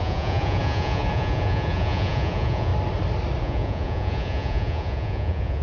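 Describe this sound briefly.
Airbus A350's Rolls-Royce Trent XWB jet engines spooling up to takeoff power.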